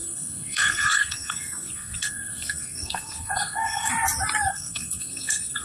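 A rooster crowing faintly in the background, one drawn-out call from about two and a half to four and a half seconds in. A few sharp clicks come and go, the loudest about half a second in.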